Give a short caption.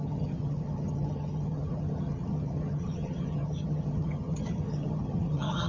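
Steady low hum, constant in pitch and level, with no speech.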